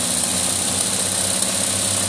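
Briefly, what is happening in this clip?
1953 Chevy panel truck's inline-six engine idling steadily, with a serious exhaust leak at the manifold.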